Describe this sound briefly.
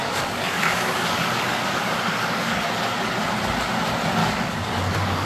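OO gauge model diesel multiple units running on DC track, their small electric motors whirring steadily, with faint clicks from wheels crossing rail joints and points.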